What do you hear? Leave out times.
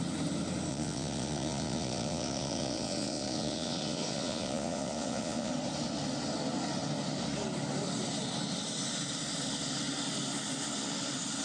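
Pilatus PC-12 NG's single Pratt & Whitney PT6A turboprop engine and propeller running at taxi power as the aircraft taxis past at close range: a loud, steady propeller drone.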